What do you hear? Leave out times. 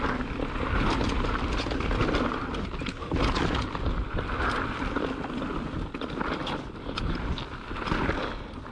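Mountain bike ridden down a rough trail: a steady rushing of tyres and air, with frequent knocks and rattles from the bike over bumps.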